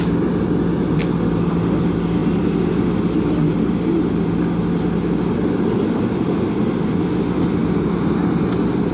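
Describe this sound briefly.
JCB backhoe loader's diesel engine running steadily as the backhoe arm digs, a constant low drone.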